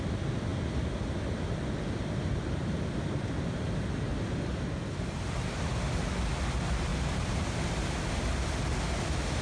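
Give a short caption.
Muddy floodwater from storm runoff rushing through a normally dry desert wash and pouring over a road: a steady, loud roar of churning water.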